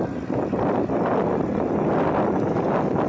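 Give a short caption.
Wind buffeting the microphone of a moving e-bike, mixed with tyre noise on pavement.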